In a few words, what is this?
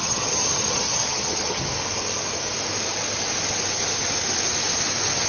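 pressure washer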